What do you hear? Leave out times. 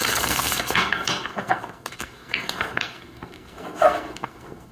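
A deck of tarot cards being shuffled by hand.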